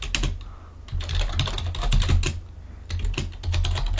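Computer keyboard typing, keystrokes in three short runs with brief pauses between them.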